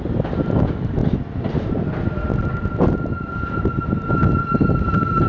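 R46 subway cars rolling past along the platform: a steady low rumble with frequent sharp clacks from the wheels, joined about half a second in by a steady high-pitched metallic squeal that is loudest near the end.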